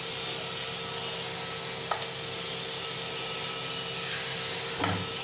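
Steady hum of a running fan or appliance motor, with a light click about two seconds in and a soft knock near the end from a steel spoon against the bowl.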